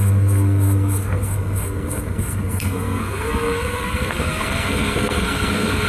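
Brushless electric motor belt-driving an automotive alternator, with a low hum that fades, a sharp click about two and a half seconds in, and then a whine that rises in pitch and levels off as the motor speeds up.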